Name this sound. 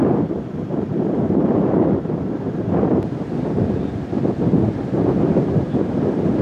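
wind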